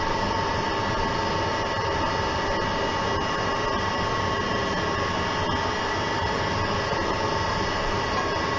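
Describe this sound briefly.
Metal lathe machining an alloy wheel's center bore, running with a steady whine.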